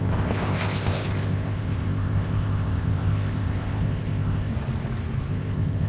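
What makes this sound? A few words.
sea waves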